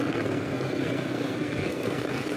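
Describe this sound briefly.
Small electric food chopper switched on and running steadily, its blade blending ground almonds and egg into a thick almond paste.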